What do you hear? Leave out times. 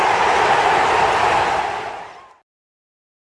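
Channel intro sound.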